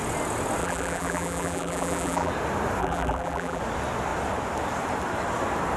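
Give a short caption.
City street traffic noise: a steady wash of passing cars and engines.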